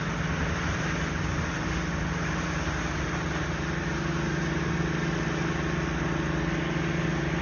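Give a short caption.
Motorboat engine running at a steady speed while under way, a constant hum over a rush of water and wind.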